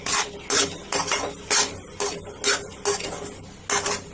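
Slotted metal spatula scraping and knocking against a metal pan while stirring a thick, dry mixture of grated coconut and ground cashews and almonds, about two uneven strokes a second.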